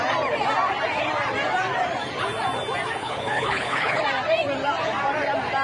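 A crowd of people talking at once: a steady, loud babble of many overlapping voices close around the microphone.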